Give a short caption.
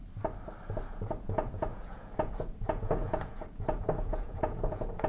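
Dry-erase marker writing on a whiteboard: a quick run of short strokes, one after another, as a word is written out.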